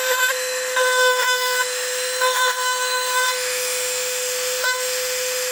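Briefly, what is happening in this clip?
A 130 W rotary multi-tool running with a steady whine.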